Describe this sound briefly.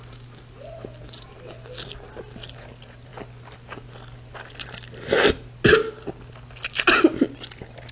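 A person eating noodles with chopsticks: chewing.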